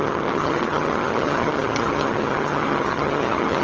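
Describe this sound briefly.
Shallow river water rushing steadily, with a few faint small splashes.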